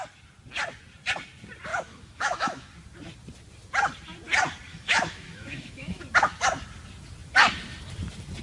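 A pug barking over and over in short, sharp barks, roughly two a second with brief pauses, the loudest bark about seven and a half seconds in.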